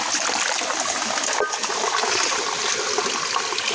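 Water from a small spring trickling and splashing over wet rock, steady throughout, with one sharp knock about one and a half seconds in.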